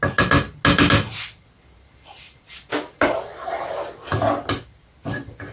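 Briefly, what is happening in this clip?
Wooden spoon knocking against a pot and stirring thick tomato sauce.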